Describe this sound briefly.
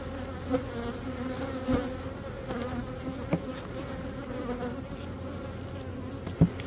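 Honeybees buzzing around an open hive in a steady hum, with a few sharp clicks.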